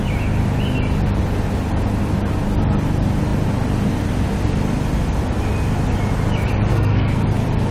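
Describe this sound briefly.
Steady low background hum, with a few faint, brief high chirps now and then.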